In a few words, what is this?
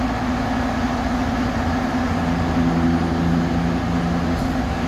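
fire engine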